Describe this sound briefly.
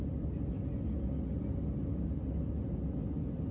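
Steady low engine and rushing-air noise heard from inside an Airbus A319's passenger cabin as the jet climbs just after takeoff.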